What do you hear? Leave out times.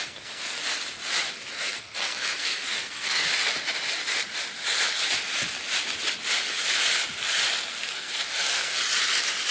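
Puppies tussling over a thin plastic bag.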